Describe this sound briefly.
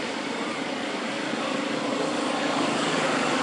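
Motorbike engine running steadily, growing gradually louder as it approaches.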